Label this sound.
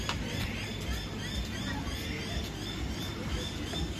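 bird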